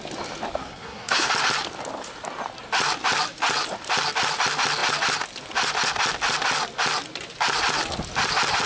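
Airsoft electric guns firing full-auto bursts: about ten rattling strings of rapid shots, each half a second to a second long, with short gaps between.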